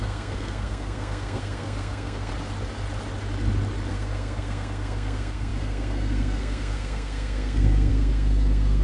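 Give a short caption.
Water taxi's engine running steadily while under way, heard from on board as a low hum with the wash of water along the hull.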